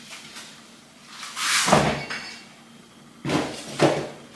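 Sliding wardrobe door rolling along its track about two seconds in, then sliding again with a knock as it stops near the end.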